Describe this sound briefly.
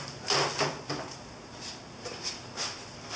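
Metal fairing-mounting brackets and hardware being handled and adjusted by hand on a motorcycle front end.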